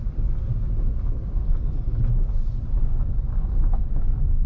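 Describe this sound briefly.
Nissan Kicks with its 1.6-litre four-cylinder engine and CVT driving along: a steady low rumble of engine, tyres and road.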